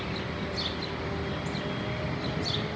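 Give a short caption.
A Boeing 787-8 airliner's jet engines flying high overhead.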